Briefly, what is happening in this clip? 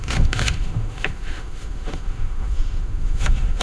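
A knife cutting fish into bait chunks on a plastic cutting board, with irregular sharp taps and scrapes as the blade hits the board, over a steady low rumble.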